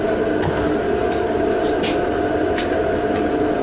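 Stanley BC25BS 25-amp battery charger running while charging a battery: a faint, steady hum, with a few faint ticks.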